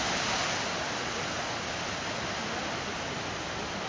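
Steady rushing noise of open sea water and wind, easing slightly after about a second.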